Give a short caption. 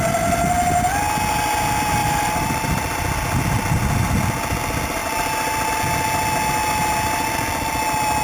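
Radio-controlled miniature CAT 320 hydraulic excavator running.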